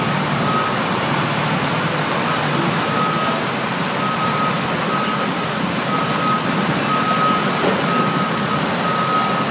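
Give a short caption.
Excavator working on demolition.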